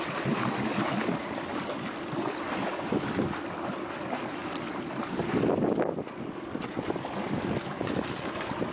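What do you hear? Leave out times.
A boat's motor running steadily at the water, with wind buffeting the microphone and water splashing and lapping at the surface.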